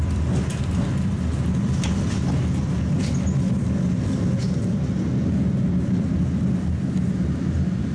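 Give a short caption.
Tatra T3 tram running, heard from inside the passenger cabin: a steady rumble of wheels on rails and running gear.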